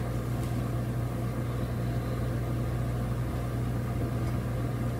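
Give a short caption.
Steady low hum of room tone.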